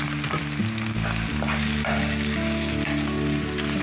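Eggs sizzling as they fry in a nonstick wok, stirred and broken into big pieces with a wooden spatula. Two sharp taps of the spatula on the pan come about one and a half and two and a half seconds in.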